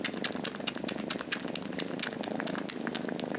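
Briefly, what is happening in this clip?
Kitten purring steadily right at the microphone, with a fast run of wet smacking clicks as it suckles on the shirt fabric as if nursing.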